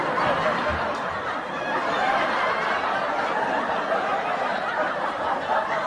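Canned audience laughter, many people laughing at once. It starts suddenly just after the start and carries on steadily.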